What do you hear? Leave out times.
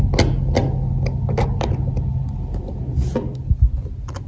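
Hobby knife blade scraping leftover paint out of the seams and vents of a die-cast metal toy car body after chemical stripping: a run of short, irregular scratches and small clicks of steel on metal.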